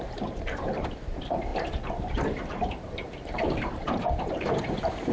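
Water splashing and dripping, with scattered small knocks and clicks, as a caught pike is handled in the boat.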